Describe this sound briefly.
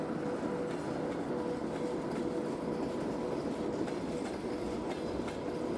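Freight train of hopper wagons behind a VL80K electric locomotive rolling past close by: a steady loud rumble and clatter of wheels on the rails, with a steady tone running through it.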